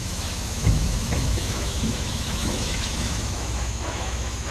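Steady hissing background noise with a thin, high steady whine, and a few faint knocks about a second in.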